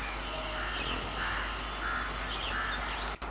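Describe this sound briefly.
Crows cawing several times over a steady low hum.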